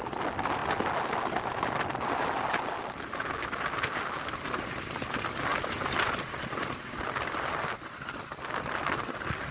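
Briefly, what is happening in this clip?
Wind rushing over the microphone of a moving motorcycle, with the engine running and road noise underneath, rising and falling a little as the ride goes on.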